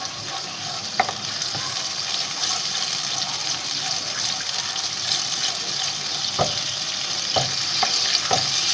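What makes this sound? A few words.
frying food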